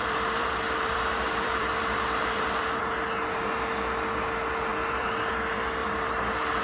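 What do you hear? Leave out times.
Steady air hiss with a constant low hum from a running fan on a microsoldering bench.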